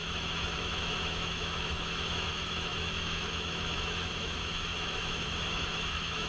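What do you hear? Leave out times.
Motorcycle engine running steadily at highway cruising speed, with a constant rush of wind over the helmet-mounted microphone.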